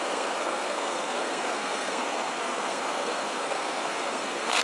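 Steady, even background hiss, with a short plastic rustle about four and a half seconds in as the marshmallow packet is handled.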